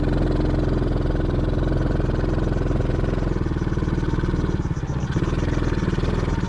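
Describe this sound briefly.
Small ATV (quad bike) engine running while being ridden, heard from the rider's seat.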